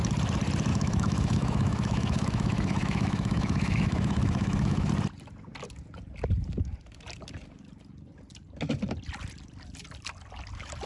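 Engine of a motorized outrigger bangka running steadily with a fast, even firing rhythm, cutting off suddenly about four and a half seconds in. Then faint water lapping with a couple of small splashes.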